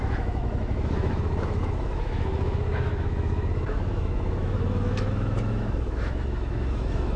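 Suzuki V-Strom adventure motorcycle's V-twin engine running at low speed on a bumpy dirt track, its pitch rising and falling gently with the throttle, with a few short knocks from the ride over rough ground.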